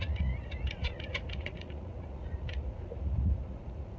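Caulking gun clicking in a quick run of sharp clicks over the first two seconds as sealant is pumped out along a joint, with one more click near three seconds. Faint chirps and a low wind rumble on the microphone lie underneath.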